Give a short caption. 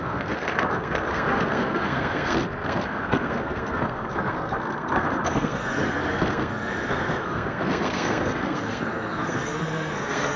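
Wind rushing over the microphone of a camera mounted on an AXN RC plane in turbulent air. Under it is the whine of the plane's electric motor and propeller.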